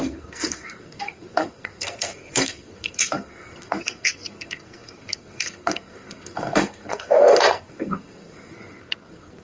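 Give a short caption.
Plastic toy train wagon parts being handled on a tabletop: irregular light clicks and taps, with a few louder knocks scattered through.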